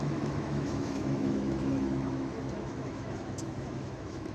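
Diesel multiple unit's engines droning at a steady pitch as the train pulls away, fading over the second half.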